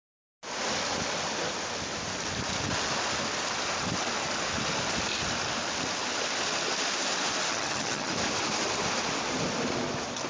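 Waves breaking and washing over granite rocks at the shoreline, a steady rush of surf that begins about half a second in and swells around the middle.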